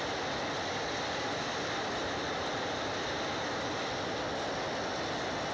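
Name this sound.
floodwater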